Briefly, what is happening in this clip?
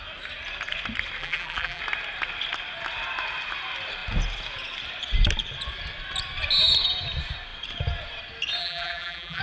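Basketball game play: a ball bouncing on a plastic tile sport court, sneakers squeaking and players' footsteps.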